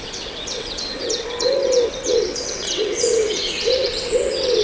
Dartington, Devon, UK - soundcamp2015dartington river wood pigeon